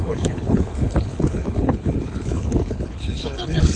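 Wind buffeting the phone's microphone over the rumble of a moving car, in irregular gusts. A voice is heard briefly near the end.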